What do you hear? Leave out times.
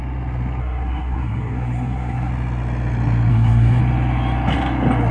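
Bobcat 753 skid steer loader's engine running steadily while it pushes snow, rising and falling with the load, with a few sharp knocks.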